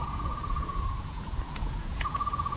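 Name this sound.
animal call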